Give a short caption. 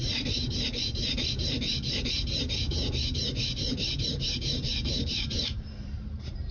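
Steel scrub plane iron with a cambered edge, rubbed quickly back and forth on a Norton oilstone while honing the edge.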